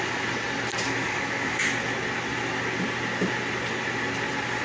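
Steady hum and hiss of a fan, with two short sharp clicks about one and two seconds in.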